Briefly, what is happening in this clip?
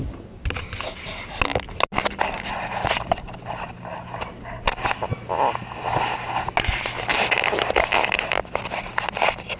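Handling noise from a GoPro camera being carried: fabric and hands rustling and scraping against the housing.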